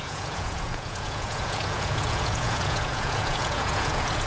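Water pouring and gurgling over a low steady rumble, growing louder about two seconds in.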